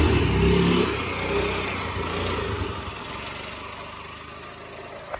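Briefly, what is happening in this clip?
A motor vehicle engine running and revving.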